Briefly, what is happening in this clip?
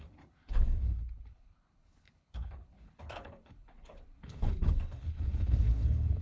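Irregular clunks and knocks from the sliding-door latch mechanism of a 1982 VW Vanagon being worked by hand with the inner door panel off.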